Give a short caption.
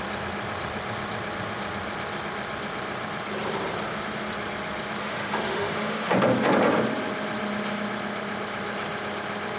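Backhoe loader's diesel engine idling steadily while the front loader is worked.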